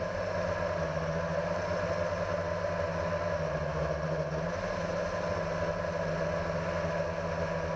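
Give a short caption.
Multirotor drone's electric motors and propellers humming steadily at an even pitch, heard through the camera mounted on the drone.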